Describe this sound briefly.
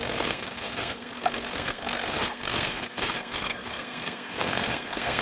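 Turning tool cutting into a large wooden blank spinning on a wood lathe: a continuous rough scraping of the steel against the wood, broken by frequent irregular clicks and knocks as the shavings tear off.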